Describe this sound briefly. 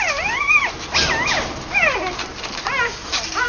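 A puppy whining: about six high whines that rise and fall in pitch, one after another.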